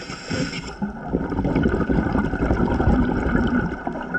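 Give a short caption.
Scuba breathing underwater.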